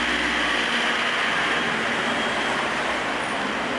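Steady street traffic noise, with the low rumble of a passing vehicle fading out about a second in.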